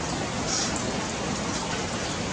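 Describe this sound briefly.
Steady rain, an even hiss with a few faint clicks.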